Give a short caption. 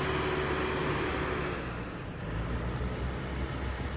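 JCB backhoe loader's diesel engine running.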